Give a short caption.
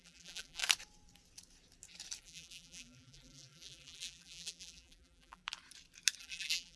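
An Akoya pearl oyster being shucked by hand: scattered clicks, crackles and tearing sounds as the shell is pried open and the flesh is worked through for a pearl.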